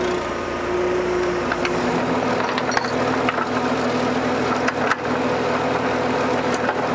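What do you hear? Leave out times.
An old forklift's engine running steadily, its speed stepping up and down a few times as the lift is worked and driven. Scattered metallic knocks and clanks come over it.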